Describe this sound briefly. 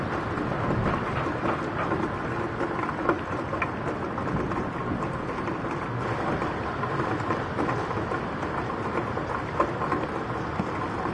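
Hurricane wind and heavy rain beating on pavement, a steady rushing noise.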